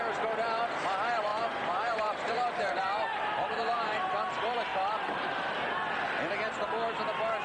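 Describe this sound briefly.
Hockey arena crowd: many voices talking and calling out at once in a steady, unbroken din.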